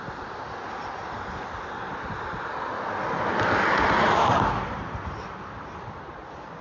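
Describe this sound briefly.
Road traffic passing close by on the bridge roadway: four cars go by one at a time, each a rising and falling rush of tyres and engine.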